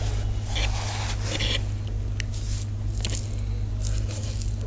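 Metal fork stirring and lifting saucy chow mein noodles on a wooden platter: a run of short, wet scrapes and squishes, close to the microphone, over a steady low hum.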